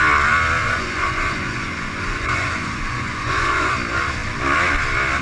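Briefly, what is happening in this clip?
Youth motocross dirt bike engine heard from on the bike, revving up and falling back again and again as the rider accelerates and shifts along the track. Sharp knocks from bumps come through now and then over a constant low rumble.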